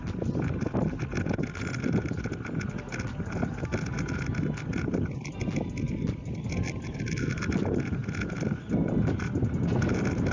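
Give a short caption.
Mountain bike rolling over a rough dirt road, heard from a camera on the bike.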